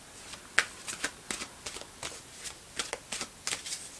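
Tarot cards being handled: a faint string of short, irregular card clicks and flicks.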